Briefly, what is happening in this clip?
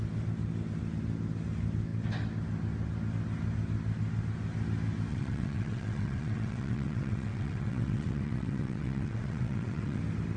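Passenger ferry's diesel engine running steadily under way, heard on board as a constant low drone at an unchanging pitch, with a couple of faint clicks.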